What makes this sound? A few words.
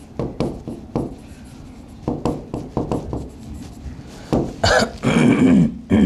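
marker pen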